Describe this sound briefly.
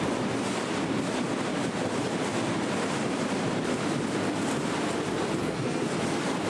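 Seed potato cutting line running steadily, its elevator and chain-roller conveyor carrying potatoes that tumble and knock against the metal: a loud, continuous mechanical rattle made of many small clicks.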